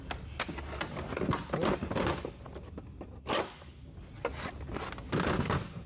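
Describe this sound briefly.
Steel ratcheting combination wrenches clacking and rattling in their plastic tray and packaging as the new set is handled, with short crackling rustles of the plastic and box, in irregular bursts.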